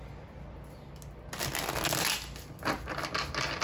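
A deck of tarot cards being shuffled. The first second and a half is quiet, then comes a dense burst of riffling about two seconds in, the loudest part, followed by a run of short sharp card snaps.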